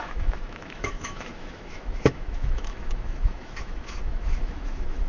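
Aluminium beer can being handled: light metallic clicks and clinks, with one sharp click about two seconds in, over a low rumble.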